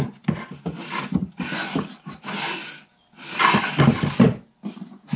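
Wooden drawers of an eight-drawer wood machinist's tool chest being slid in and out, wood rubbing on wood in short scrapes, with a sharp knock about four and a half seconds in as a drawer bumps home.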